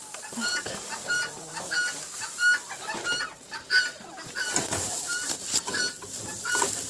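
Domestic fowl in the yard calling a short, high note over and over, about twice a second. Under the calls, dry hay rustles as it is handled and carried.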